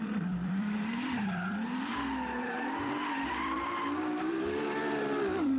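Ferrari LaFerrari's V12 engine under hard driving, one loud continuous engine note whose pitch rises and falls, then drops away near the end.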